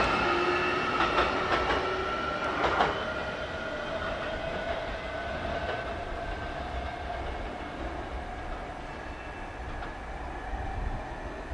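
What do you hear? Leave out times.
JR Shikoku 7200 series electric train pulling away, its traction motors whining in several tones that rise together as it accelerates, over a low running rumble.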